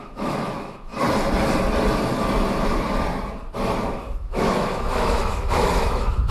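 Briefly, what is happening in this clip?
Handheld gas torch blasting flame onto chiles on a kettle grill to blister their skins. Its rushing, rumbling noise comes in repeated surges with brief dips between them.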